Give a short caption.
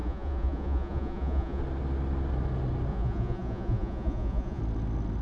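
Can-Am Ryker Rally's three-cylinder engine running steadily under way.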